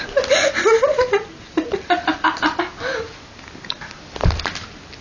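Laughter and giggling with some indistinct voices, including a quick run of short ha-ha pulses about two seconds in, and a single dull thump near the end.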